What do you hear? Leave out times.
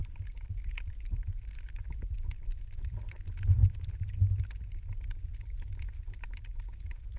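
Underwater sound picked up by a camera below the surface: a steady low rumble of water moving against the housing, with a dense crackle of small clicks throughout.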